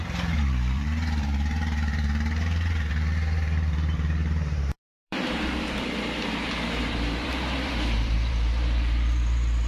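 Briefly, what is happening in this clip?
Truck diesel engines running and revving under load, the pitch rising and falling.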